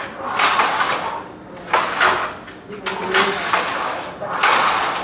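Flat knitting machine carriage sliding back and forth across the needle bed in repeated swishing strokes, about four passes a little over a second apart.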